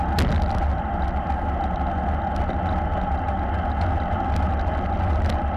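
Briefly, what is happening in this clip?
Wind rushing and buffeting over a bike-mounted action camera's microphone while riding in a road-race bunch at about 47 km/h, with steady rumbling road and tyre noise. A few sharp clicks stand out.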